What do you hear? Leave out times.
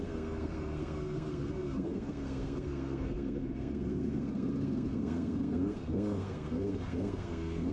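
Dirt bike engine running hard while being ridden, its pitch rising and falling repeatedly as the throttle is opened and closed and the gears change.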